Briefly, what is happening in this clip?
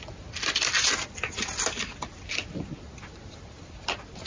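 Paper tea-bag wrappers being torn open and crinkled by hand, in several short clusters of crisp tearing and rustling.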